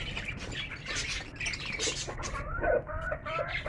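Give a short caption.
A flock of budgerigars chattering, with a busy, continuous mix of high chirps and warbles, plus some lower clucking from chickens.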